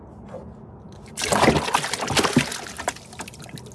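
Water splashing in a cooler as a bluegill goes into it: a burst of splashes about one and a half seconds in, lasting over a second and then dying away.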